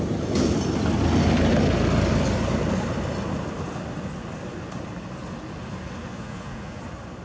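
Loud, even rushing noise that swells sharply about half a second in, peaks, then slowly dies away.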